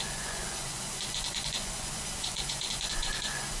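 Computer mouse clicking in two quick runs of about six clicks each, stepping a spin box's value up and down.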